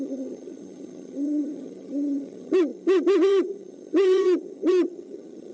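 Great horned owl hooting: a few soft, low hoots in the first half, then a louder series of about six hoots from about halfway, one of them drawn out longer than the rest.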